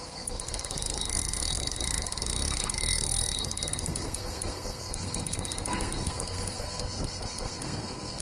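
A dense chorus of chirring insects, a high buzz that swells about half a second in and slowly fades toward the end.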